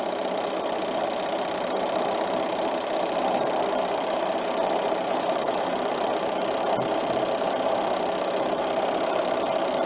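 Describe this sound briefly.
A small model oscillating two-cylinder steam engine runs fast and steadily, a continuous rapid chuffing with steam hiss.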